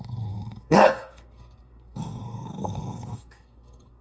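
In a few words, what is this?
dog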